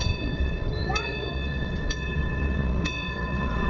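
Ice cream truck's chime ringing one struck note about every second, each note ringing on, over the low steady rumble of the truck's engine.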